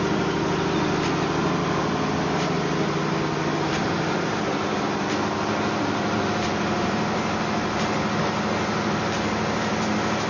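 Mitsubishi 6D15 inline six-cylinder diesel engine of a generator set running steadily at constant speed on its newly fitted, freshly calibrated injection pump.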